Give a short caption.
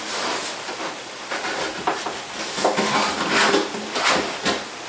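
Heavy solid-wood workbench top being lowered slowly from upright onto its base: wood creaking and rubbing.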